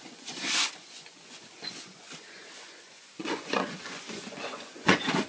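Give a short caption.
Irregular knocks, bumps and rustling as boxes and household items are handled and passed up through an attic hatch.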